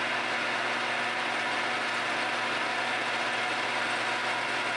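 Drill press running steadily, its twist bit drilling a handle-pin hole through the tang of a W2 steel knife blade held in a vise.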